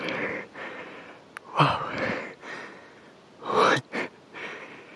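A person breathing heavily close to the microphone, in about four breathy gasps a second or so apart.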